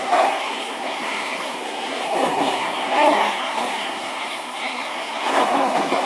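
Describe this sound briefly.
High-pressure washer jet rinsing soap foam off a car's bodywork and wheel: a loud, steady rushing hiss of spray that swells and dips as the lance moves over the panels.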